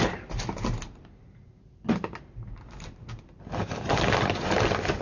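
Paper and packaging rustling and crinkling as sheets are handled and pulled out. It fades to near silence about a second in, with only a few faint clicks, and steady rustling comes back about four seconds in.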